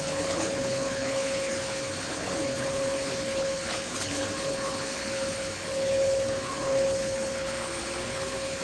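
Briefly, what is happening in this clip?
VacMaster vacuum cleaner running steadily with a constant whine, and a couple of faint crackles as it picks up debris.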